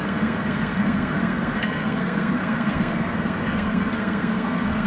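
A few faint clicks and taps as a soft-boiled egg's shell is peeled by hand in a glass bowl of water, the shell touching the glass, over a steady low hum.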